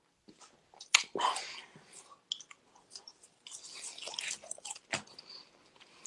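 A person chewing food close to the microphone: irregular wet clicks, smacks and bites from the mouth.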